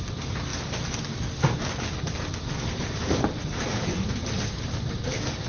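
Steady room noise with a single sharp tap just under one and a half seconds in and a brief, softer handling sound about halfway through.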